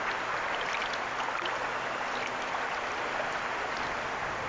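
Shallow river water running steadily, with a few light splashes from a hooked American shad held at the surface by hand.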